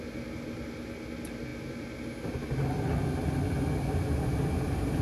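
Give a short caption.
Bryant gas furnace running with a steady hum from its inducer motor while the igniter heats.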